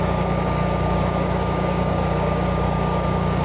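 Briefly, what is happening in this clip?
Generac natural-gas home standby generator running steadily under household load, with a low, even engine hum and a thin, steady high whine above it. It holds speed without surging or dying out, so it is not starving for fuel.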